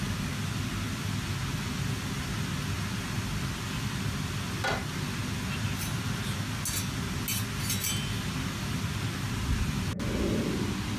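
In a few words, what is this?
gas burner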